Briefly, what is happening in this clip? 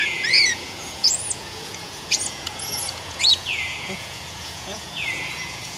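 Baby macaque screaming for its mother in repeated short, high squeals that rise and fall in pitch, coming in clusters.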